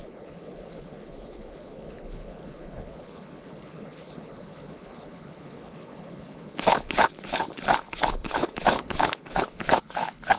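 Rapid rhythmic clacking of a utensil during food preparation, about three to four sharp strokes a second, starting about six and a half seconds in. Before it there is only a steady outdoor background with a high insect drone.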